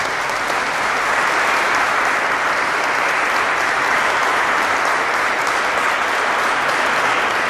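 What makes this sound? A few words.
crowd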